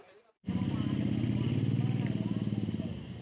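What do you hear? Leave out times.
A motor vehicle's engine passing close by.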